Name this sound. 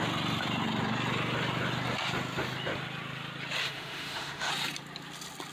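concrete block tamping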